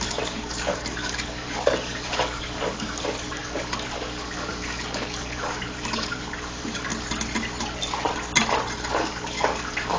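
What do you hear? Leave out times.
Scattered light taps, scratches and rattles from a kitten playing with a ball-on-a-spring toy and clambering on a wooden chair's rungs, over a steady low hum, with one sharper click late on.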